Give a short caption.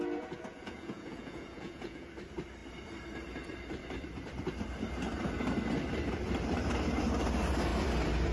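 Commuter train's chord horn sounds one short blast of several notes.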